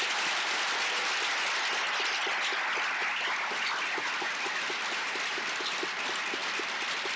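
An audience applauding steadily: dense, even clapping.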